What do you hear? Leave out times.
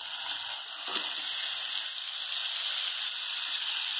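Hot mustard oil and onions sizzling steadily in an aluminium kadai as marinated mutton is tipped in from a bowl.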